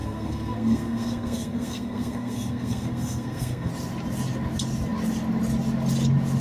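Gloved hand rubbing a short-coated dog's back: a faint, repeated scratchy rustle of fabric on fur, over a low steady hum.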